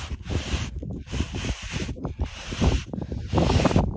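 Wooden sandboard dragging slowly through soft dune sand, a rough scraping hiss of sand against the board, with irregular wind buffeting on the microphone. The board is bogging down in the sand instead of gliding.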